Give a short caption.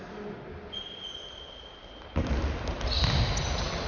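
Indoor futsal play on a hard sports-hall floor: the ball being kicked and thudding on the court, shoes squeaking, and players calling out, all echoing in the hall.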